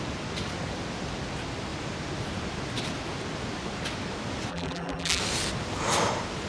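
Steady hiss with several short, crisp crunches of a climber's steps in snow, the longest and loudest a little before five and a half seconds in.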